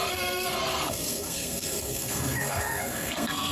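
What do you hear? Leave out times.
A group of pigs squealing and grunting, with several short squeals overlapping.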